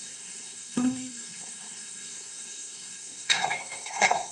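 Running water from a kitchen tap into a sink during hand dishwashing, with a dull knock about a second in and two sharp clatters of dishes near the end.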